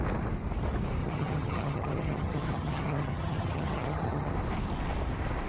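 Wind buffeting the microphone on a moving electric scooter, a loud steady rumble with tyre and road noise underneath.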